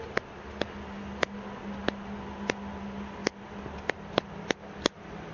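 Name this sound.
camera dial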